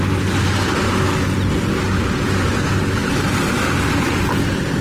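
Steady wind blowing across a compact camera's microphone, with a low steady hum underneath.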